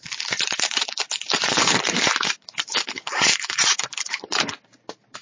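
Foil wrapper of a 2020 Panini Diamond Kings baseball card pack being torn open and crumpled by hand. The dense crinkling comes in two long spells, then trails off into a few small crackles.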